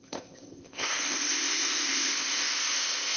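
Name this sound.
electric screwdriver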